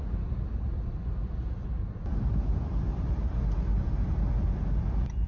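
Road and engine noise inside a moving car's cabin: a steady low rumble with a hiss of tyres and air over it. The noise gets louder about two seconds in.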